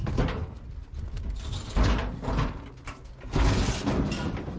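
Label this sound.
moving furniture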